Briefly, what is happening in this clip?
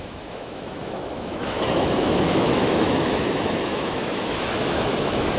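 Surf breaking on a sandy beach: waves crash and wash up the sand.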